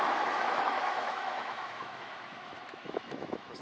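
Southeastern Class 395 electric multiple unit passing and running away along the line, its noise loudest at first and fading steadily as it recedes, with a few faint clicks near the end.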